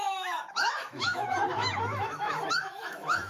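Several young puppies whining and yipping, with quick, high, overlapping cries.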